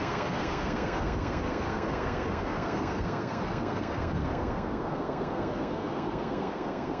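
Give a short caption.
Fast creek water rushing steadily through a riffle and small white-water chute.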